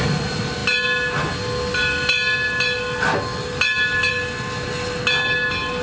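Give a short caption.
Baldwin-built S160 2-8-0 steam locomotive moving slowly, its steam hissing over a low rumble.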